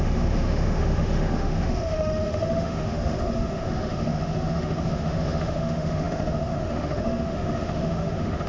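Water rushing and splashing along the side of a moving sailboat's hull, picked up close to the waterline, with a low rumble and a faint steady hum underneath. It cuts off suddenly near the end.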